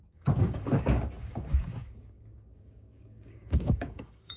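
Scuffling, rustling and bumps from a kitten scrambling about a room and being chased, a busy burst starting just under half a second in and lasting about a second and a half, then a couple of sharp thumps about three and a half seconds in.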